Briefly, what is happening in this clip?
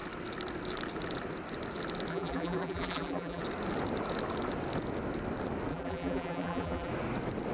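Wind rushing over the microphone of a bicycle-mounted camera as the bike rides along at speed, mixed with tyre and road noise.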